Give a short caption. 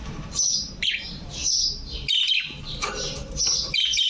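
Budgerigars chirping and chattering without pause, many quick high chirps tumbling over one another.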